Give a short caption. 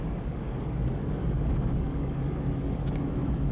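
Car driving, heard from inside the cabin: a steady engine and road rumble.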